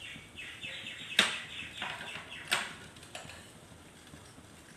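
Two sharp metallic clicks, a steel spoon knocking on the rim of the steel pot as salt is tipped in, about a second and a half and nearly three seconds in. Behind them a faint run of quick, falling chirps, like a small bird twittering, stops a little after three seconds.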